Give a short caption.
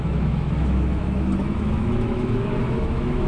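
New Holland TM165 tractor running under load, pulling a full silage trailer on the road, heard from inside the cab. It runs steadily, with a whine that climbs slowly in pitch as the tractor gathers speed.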